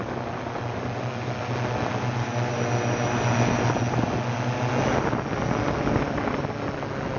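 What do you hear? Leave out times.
Quadcopter's electric motors and propellers whirring steadily, heard close up from the aircraft itself, mixed with wind noise.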